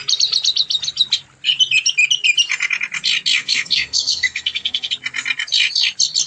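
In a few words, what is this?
songbird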